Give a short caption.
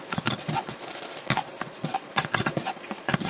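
Knife cutting on a cutting board.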